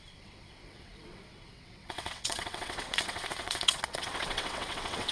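Dry fallen leaves and twigs crunching and crackling under footsteps, a dense run of irregular crackles that starts about two seconds in and cuts off near the end.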